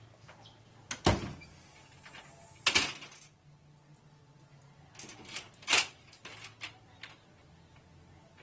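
Paper envelope being handled and opened and a card slid out: a few short crinkles and rustles of paper, the loudest about a second, three seconds and six seconds in, with smaller ones around them.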